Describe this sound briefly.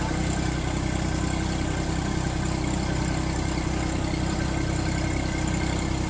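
Kubota B2741 compact tractor's diesel engine running steadily at constant speed, driving the PTO-powered fan and diaphragm pump of a Shaktiman Rakshak-400 air-blast sprayer; the fan's steady rush of air sits over the engine's drone while it sprays.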